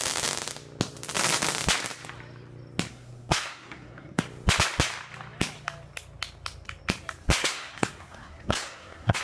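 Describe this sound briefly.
Consumer aerial fireworks going off in quick succession: a long run of sharp bangs and crackling pops with hissing launches in between.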